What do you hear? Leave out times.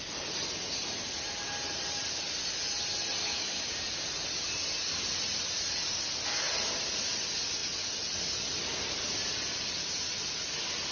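Electroslag welding in progress on a steel joint: a steady, loud hiss over a continuous industrial background.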